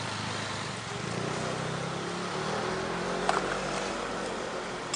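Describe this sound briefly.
A motor vehicle engine running steadily, its pitch drifting up and down a little.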